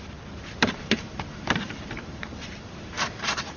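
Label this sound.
plastic trim clips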